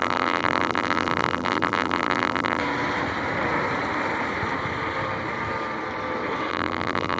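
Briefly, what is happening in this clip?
Sur-Ron X electric dirt bike's motor and chain drive whining at speed, with tyres hissing on wet pavement.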